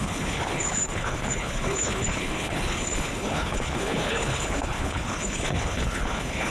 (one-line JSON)
{"title": "Marina, Zaton, Croatia - (787 BI) Squeaking cart", "date": "2021-05-22 15:38:00", "description": "Binaural recording of a squeaking cart used to transport baggage from parking to the boats.\nRecorded with Sennheiser Ambeo Smart Headset on iPhone 12 pro, app: Twisted Recorder.", "latitude": "43.78", "longitude": "15.83", "altitude": "9", "timezone": "Europe/Zagreb"}